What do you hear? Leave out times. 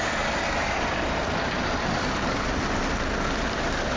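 An ambulance van pulling away down a road, with a steady rush of engine and tyre noise; a car drives off behind it.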